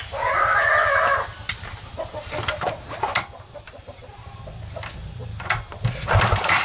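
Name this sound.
chicken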